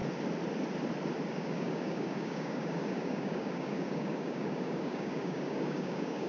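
Steady rush of water spilling over a low-head dam and running past in the river, an even noise that does not change.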